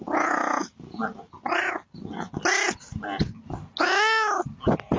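A domestic cat meowing repeatedly, right up against a video doorbell's microphone. The meows come about half a second apart, and the longest, about four seconds in, rises and then falls in pitch.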